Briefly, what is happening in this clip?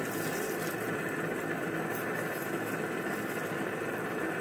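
Pot of water at a rolling boil on a gas stove: a steady, even rushing noise with a faint hum, and a few light ticks.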